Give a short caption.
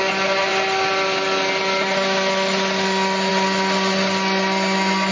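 Desktop CNC router spindle running at a constant high-pitched whine while a 1.5 mm fishtail PCB bit mills shallow passes into aluminium plate.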